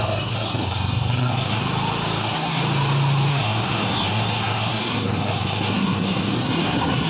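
Small motorbike engine running steadily while riding, with road noise; the engine swells briefly about three seconds in.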